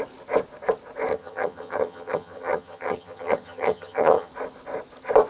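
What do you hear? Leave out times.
Knife blade shaving a stick of resin-rich fatwood into tinder.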